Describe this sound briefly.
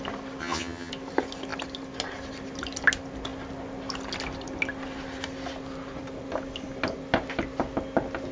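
Water splashing and dripping as a photographic print is rinsed by hand in a bucket of wash water, the wash stage of RA4 colour processing.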